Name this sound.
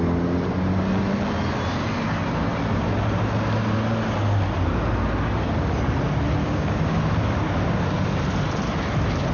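trolleybus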